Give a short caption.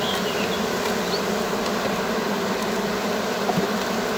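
Honeybees buzzing steadily over an opened hive, a colony swarming over the frames being lifted out.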